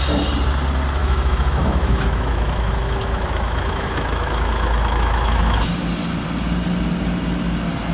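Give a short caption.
Simulated diesel-engine sound from a radio-controlled model truck's sound module, running with a steady low rumble.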